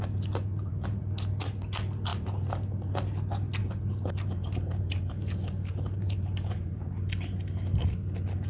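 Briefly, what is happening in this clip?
Close-up chewing and crunching of raw salad vegetables and fried fish, with many small crisp clicks and a few louder crunches. A steady low hum lies underneath.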